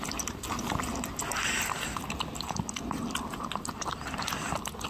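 Small dog eating chicken porridge from a bowl, faintly: quick wet chewing and lapping with many small irregular clicks.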